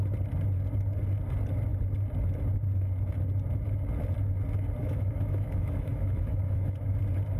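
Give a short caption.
Loud, steady rumble of wind and road vibration picked up by a seat-post-mounted GoPro Hero 2 as the bicycle rolls along a concrete sidewalk, with a few faint knocks.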